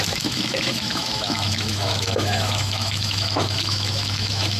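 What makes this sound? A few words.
food pouring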